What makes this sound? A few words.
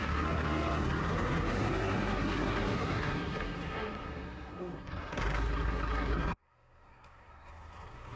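truck engine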